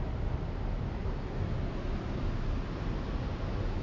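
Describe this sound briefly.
Upper Düden Waterfall's water falling in a loud, steady rush, heard from the rock passage behind the falls.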